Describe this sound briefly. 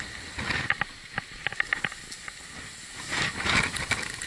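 Wind buffeting an action camera's microphone as a bicycle is ridden, with scattered knocks and rattles from the bike over rough pavement. The wind swells in louder rushes.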